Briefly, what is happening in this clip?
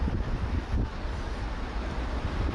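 Wind buffeting the microphone of a camera on a moving vehicle, over steady road and traffic noise.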